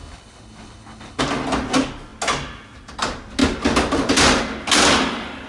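Metal frame of a Freedom Breeder reptile rack clanking as a shelf frame is lowered and seated onto the rack's uprights. A string of sharp knocks starts about a second in, and the loudest comes near the end and rings out briefly.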